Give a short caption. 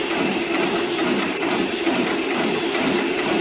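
Hightex 733 computer-controlled heavy-duty bar tacking machine sewing through a thick rope: a fast, even rattle of needle strokes running without a break, over a steady high hiss.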